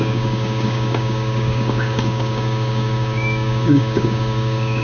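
Steady electrical mains hum, with a few faint clicks of cardboard being handled and a brief low sound just before four seconds in.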